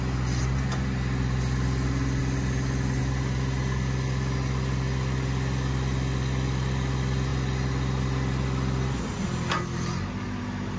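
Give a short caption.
Kubota diesel engine of a Miller EnPak service unit running steadily.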